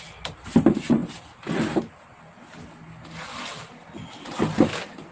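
A few short knocks and scrapes of a chair and a wooden workbench as a person sits down and handles a disassembled flat-screen TV panel.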